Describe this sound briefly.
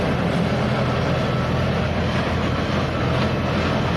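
Tractor engine running under load while driving a rear-mounted rotary implement that shreds dry palm fronds and churns soil.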